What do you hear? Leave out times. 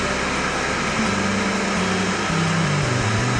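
Case IH SPX4420 self-propelled sprayer's diesel engine running steadily as the machine drives, an even mechanical hum and rush.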